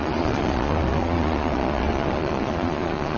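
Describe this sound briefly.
Buses running at a bus interchange: a steady mix of diesel engine and traffic noise.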